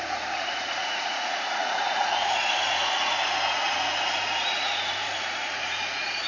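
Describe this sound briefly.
Large audience applauding.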